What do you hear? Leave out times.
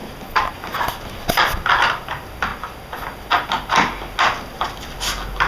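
Scattered light plastic clicks and knocks as a small dog noses and pushes the plastic bone-shaped lids of a Nina Ottosson Dog Finder treat puzzle.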